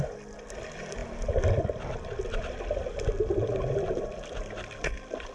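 Muffled underwater rushing and gurgling of water moving around the camera, swelling loudest in the middle, with one sharp click about four and a half seconds in.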